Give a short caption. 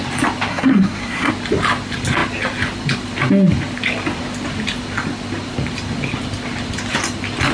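Eating sounds: a metal spoon and fork clinking and scraping against soup bowls, with slurping of noodle soup.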